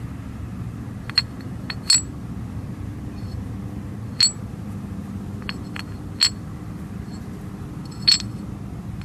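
Roller weights being dropped into the slots of an aluminium CVT variator pulley from a Honda Elite 50 scooter: about half a dozen sharp, short clinks a second or two apart, the loudest about one and a half and six seconds in.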